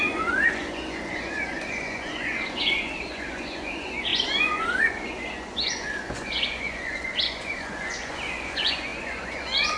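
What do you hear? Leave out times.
Several birds calling together.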